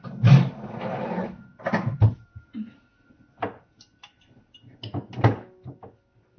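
A run of knocks, bumps and clatters from kitchen cabinets and things on the counter being handled, with a short scraping, rustling stretch about half a second in.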